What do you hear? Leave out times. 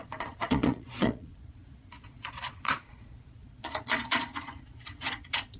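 12 V sealed lead-acid batteries being set into a metal battery tray: irregular knocks, clunks and scrapes of the plastic battery cases against the tray.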